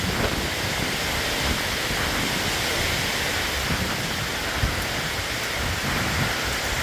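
Steady summer rain falling in a continuous hiss, with a low, uneven rumbling underneath.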